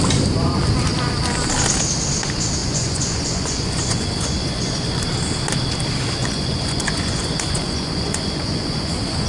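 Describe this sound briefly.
Insects buzzing in one steady high-pitched drone, with scattered light clicks and taps over it.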